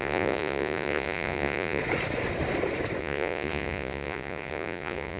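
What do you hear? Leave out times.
Steady wash of small sea waves at the shoreline.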